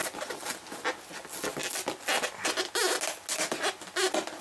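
Fingers and nails scratching, tapping and picking at the glued end flap of a cardboard LEGO set box: irregular clicks and scrapes as the flap, stuck down firmly, resists opening.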